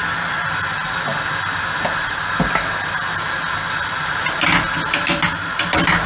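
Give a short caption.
Grated onion in oil hissing steadily as it starts to fry in a stainless steel frying pan.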